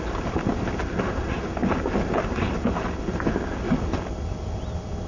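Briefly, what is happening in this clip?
Boots walking over loose stones and dry scrub.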